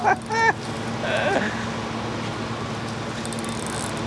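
Boat engine idling with a steady low hum, under a haze of wind and water noise; a man's short exclamation cuts in at the very start.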